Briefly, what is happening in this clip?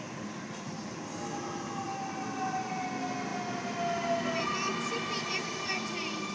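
Sydney Trains Millennium double-deck electric train moving slowly along the platform as it comes in to stop, its traction motors whining in several tones, one of them falling in pitch as it slows.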